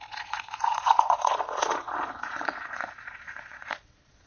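Coffee being poured into a glass of whisked cream: a steady pour full of small crackles, which stops abruptly about four seconds in.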